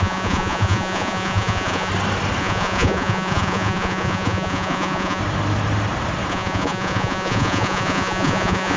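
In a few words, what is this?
outdoor ambience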